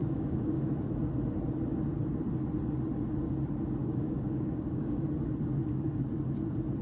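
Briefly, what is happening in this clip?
Steady cabin noise of a Boeing 757-300 in flight, heard from inside the cabin: the low hum of the engines mixed with rushing airflow, unchanging throughout.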